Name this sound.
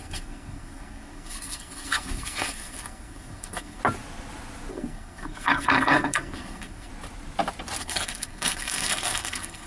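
hand tools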